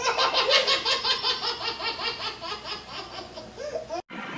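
High-pitched laughter in a long run of quick, even ha-ha pulses, about four a second, breaking off about four seconds in.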